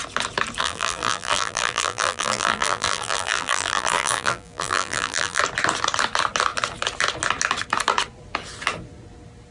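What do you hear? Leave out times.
A stirring stick clicking and scraping against the inside of a plastic cup as thick green acrylic paint is mixed: fast runs of ticks in several bursts.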